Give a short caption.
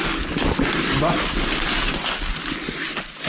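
Footsteps crunching on dry leaf litter and twigs on a forest trail, with irregular crackles and the rustle of brushed plants and clothing.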